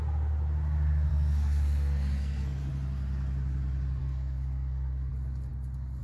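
Low, steady engine rumble that swells about half a second in and then slowly fades.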